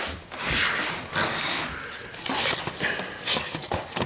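Handling noise as the recording camera is moved and set in place: irregular rubbing and knocking on the microphone, with a sharp click just before the end.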